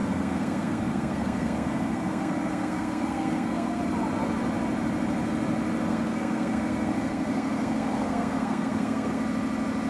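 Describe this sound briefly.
A JR Central 211 series electric train standing at a platform, its underfloor machinery running with a steady low drone that holds level throughout.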